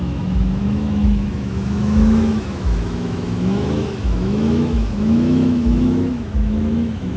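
Lifted Chevrolet Silverado mud truck's engine revving hard as it drives through a mud pit. The pitch climbs and drops with the throttle, with several quick revs in the second half.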